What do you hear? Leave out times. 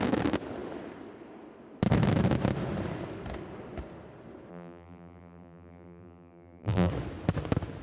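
Senatore Fireworks aerial shells bursting in a night display.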